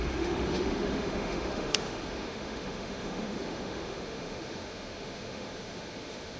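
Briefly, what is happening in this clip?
Jet airliner passing overhead on approach.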